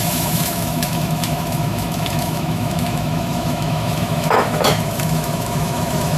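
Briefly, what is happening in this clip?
Green onions and chillies simmering in a soy-sauce broth in a frying pan, with a wooden spatula stirring, over a steady hum.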